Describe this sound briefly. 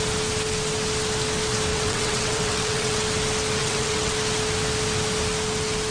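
Steady recorded rainfall with a single steady 432 Hz tone running underneath it.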